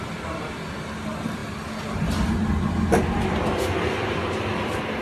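Bonnet Hobart 10-grid gas combi oven running with a steady hum that grows louder about two seconds in. A single sharp click comes about three seconds in.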